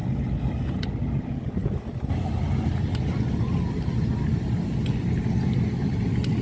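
Loud, steady low exhaust rumble of show cars' engines running as they drive out.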